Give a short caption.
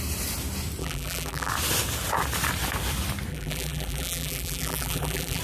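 Footsteps and light scuffs on brick paving.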